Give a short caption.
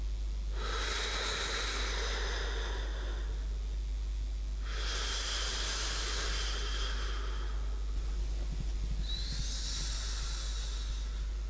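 Slow, regular breathing like a person asleep.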